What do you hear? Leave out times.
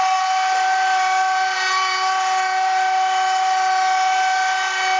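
Compact hand-held router running with a steady high whine while its bit cuts along the edge of a pine beam.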